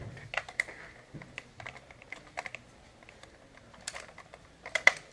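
Airsoft skirmish clatter: a scatter of short, sharp, irregular clicks and clacks, with a loud double clack about four and a half seconds in.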